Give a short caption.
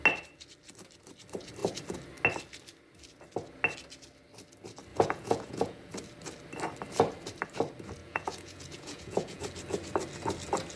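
Stone pestle pounding and grinding garlic and whole spices in a volcanic-stone molcajete: sharp stone-on-stone knocks and scraping in runs, with a few short pauses.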